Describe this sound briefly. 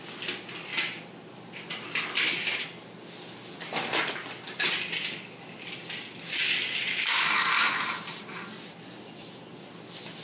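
Scattered light clicks and clatters of small hard objects.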